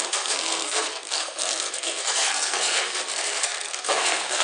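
Inflated latex modelling balloons rubbing and squeaking against each other and the hands as they are twisted and tucked together: a dense crackly rustle with many small clicks.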